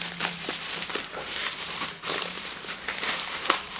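Plastic parcel wrapping crinkling and crackling as it is pulled off a small cardboard box, with one sharper crackle near the end.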